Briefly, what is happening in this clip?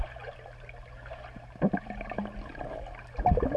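Swimming-pool water heard through a camera held underwater: steady sloshing and bubbling with a low hum, and a few dull knocks.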